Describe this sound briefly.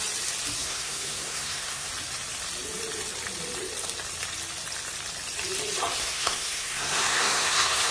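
Hilsa fish heads sizzling as they fry in hot oil in a kadai, turned now and then with a metal spatula.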